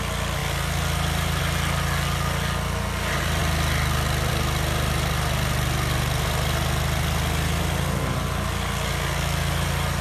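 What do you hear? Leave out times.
Vermeer stump grinder's engine running steadily and loud.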